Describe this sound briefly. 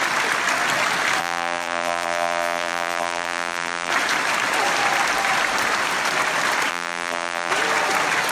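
A concert audience applauding steadily.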